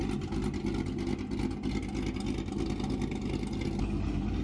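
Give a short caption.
Cammed C7 Corvette Z06's supercharged 6.2-litre V8 idling steadily on a stage 2 cam that has not yet been tuned.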